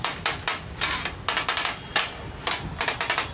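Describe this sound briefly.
Two metal spatula blades chopping and scraping a pile of vegetables, egg and meat on a hot flat metal griddle.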